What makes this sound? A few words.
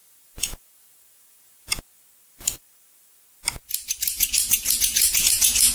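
computer mouse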